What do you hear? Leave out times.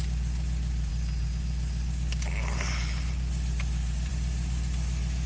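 Steady low mechanical hum inside a car cabin.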